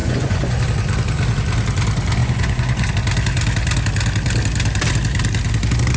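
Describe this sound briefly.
Motorcycle engine running close by with a steady deep rumble.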